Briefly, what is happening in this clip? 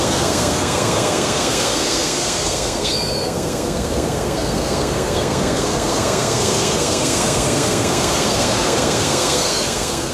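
Recorded sea surf: waves washing in and ebbing.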